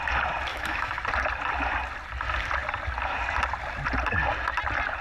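Sea water splashing and lapping around a camera held at the surface by a swimmer, with many irregular sharp splashes over a steady low rumble.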